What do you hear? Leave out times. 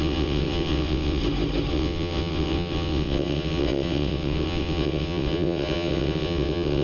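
2003 Suzuki GSX-R1000 K3's inline-four engine idling steadily while the bike stands still, heard close up from an onboard camera.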